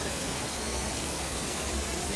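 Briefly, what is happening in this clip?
Steady rushing noise with a low rumble underneath.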